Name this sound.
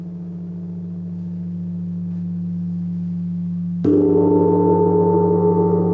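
gong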